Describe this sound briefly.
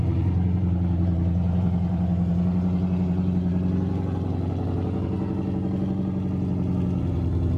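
Ford Coyote 5.0 L V8 cold start.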